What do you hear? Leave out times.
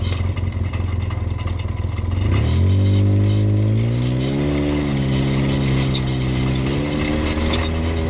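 Vehicle engine running while driving, heard from a body-mounted camera.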